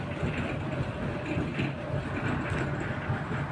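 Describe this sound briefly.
Inside a moving bus: a steady engine and road drone.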